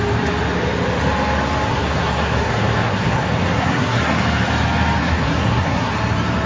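Safari vehicle's engine running steadily as the vehicle drives, a constant low hum with road noise.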